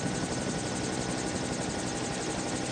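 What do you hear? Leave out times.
Helicopter in flight.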